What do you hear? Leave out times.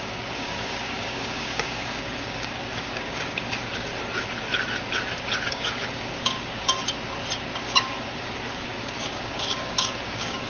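Steel spoon stirring yogurt into frying masala in a steel pressure cooker pot: scraping and sharp clinks of spoon on metal over a steady hiss.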